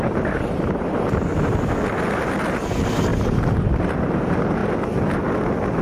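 Heavy wind buffeting the microphone of a moving vehicle, a steady loud rumble with road noise underneath.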